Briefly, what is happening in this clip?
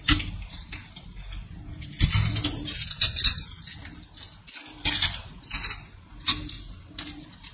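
Candy wrapper crinkling as gloved fingers unfold it from a small soft caramel cube.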